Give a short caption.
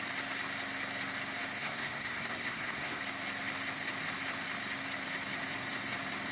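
Homemade steam-engine-style motor built from scrap parts, running on compressed air from a compressor instead of steam, turning steadily with a continuous hiss of air.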